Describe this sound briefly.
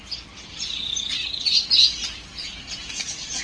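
Birds chirping and tweeting in repeated short, high bursts.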